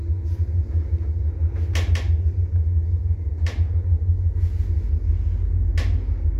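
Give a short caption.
Passenger lift car (a 2001 installation) travelling in its shaft: a steady low rumble from the moving car and drive, opening with a knock as it gets going.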